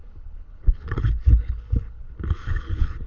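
Wind buffeting the microphone in loud, irregular low rumbles and thumps, with a fainter hiss over them.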